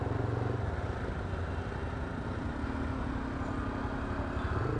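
Taro GP V3 motorcycle engine running while ridden. Its engine note fades about a second in and comes back up near the end.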